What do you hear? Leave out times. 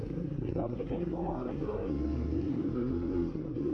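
Hanway Scrambler 250's single-cylinder, air-cooled four-stroke engine running under way.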